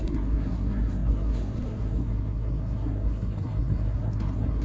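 Alexander Dennis Enviro200 single-decker bus heard from inside the saloon: its diesel engine and drivetrain running steadily as a low, even drone with a constant hum.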